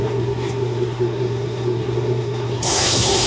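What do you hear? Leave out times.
Hose-fed undercoating spray gun hissing in repeated bursts as it sprays Krown rust-inhibitor oil onto a truck's underside, the trigger squeezed and released with short pauses between.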